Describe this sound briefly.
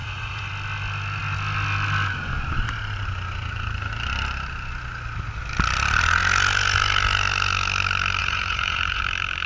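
ATV fitted with half tracks running across snow.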